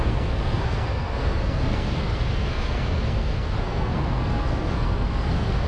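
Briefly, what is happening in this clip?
Steady wind and road noise from a moving car, picked up by a car-mounted GoPro HERO 8 action camera. The low rumble of wind hitting the microphone is the strongest part.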